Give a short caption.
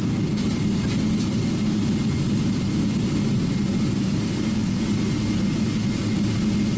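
Boeing 777-300ER's GE90-115B turbofan engines running steadily at taxi power, heard from inside the cabin: an even low rumble with a faint steady high tone over it.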